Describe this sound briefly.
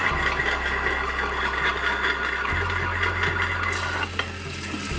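Tabletop wet grinder running, its stone rollers turning in the steel drum and grinding freshly added soaked urad dal with a steady scraping, churning noise.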